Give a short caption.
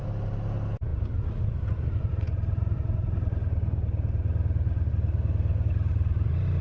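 Honda VFR1200X's V4 engine running at a low, steady note as the bike rolls up to a junction.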